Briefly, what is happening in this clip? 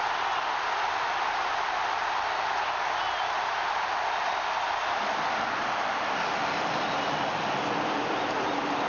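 Large stadium crowd cheering steadily and loudly, the home crowd celebrating a kickoff-return touchdown.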